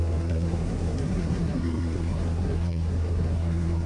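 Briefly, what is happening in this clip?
The engine and propeller of a light single-engine Cessna at full power through the takeoff roll and climb-out, heard inside the cabin as a loud, steady drone.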